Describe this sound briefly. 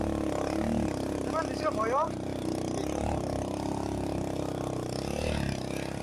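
Small motorcycle engine running continuously under load, heard from the pillion seat as the bike climbs a steep track; its note rises and falls a little with the throttle.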